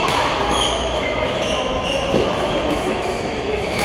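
Badminton hall ambience: a steady wash of distant voices and play echoing from the other courts, with brief squeaks of shoes on the court floor in the first couple of seconds and a couple of sharp racket-on-shuttlecock hits, one a little past halfway and one near the end.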